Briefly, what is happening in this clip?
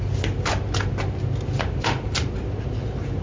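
A deck of oracle cards being shuffled by hand.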